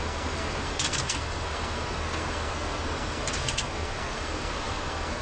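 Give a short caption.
Steady flight-deck noise of a Boeing 737-800 in flight: a constant rush of airflow and engine noise over a low hum, with a few short, faint, high clicks scattered through it.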